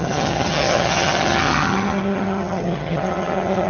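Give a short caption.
Rally car engine driven hard through a course, the revs rising, holding and dropping several times as it changes gear and brakes for bends, over steady tyre and road noise.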